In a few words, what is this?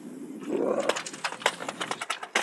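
lynx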